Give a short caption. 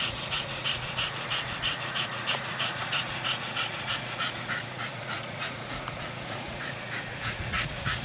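Staffordshire Bull Terrier panting in a fast, steady rhythm, out of breath from hard play with a ball.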